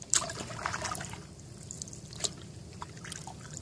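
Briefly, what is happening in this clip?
Canoe paddle strokes in calm water.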